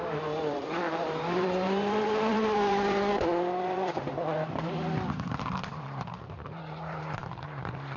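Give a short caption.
Rally cars driven flat out on gravel stages, one after another, their engines revving up and dropping back again and again through gear changes and lifts, with the hiss of tyres and gravel underneath.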